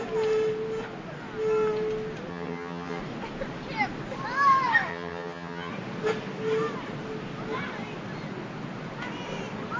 Playground noises
Play-ground, kid, playing, children, playground, school, kids, swing, child, kindergarten, yelling